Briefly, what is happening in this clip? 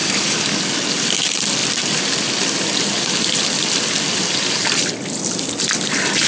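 Galapagos giant tortoise biting and tearing leaves held out by hand, giving a few short, crisp leafy crunches over a faint steady hiss.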